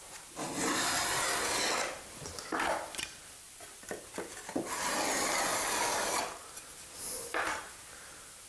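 Metal filling knife scraping along a mitred coving corner joint, working off excess adhesive. There are two long scrapes of about a second and a half each, with a few light taps and clicks between them.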